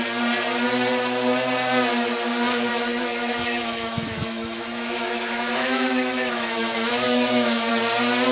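Electric motors and propellers of a small tricopter drone buzzing steadily in hover, wavering slightly in pitch as it carries an RC glider slung beneath it.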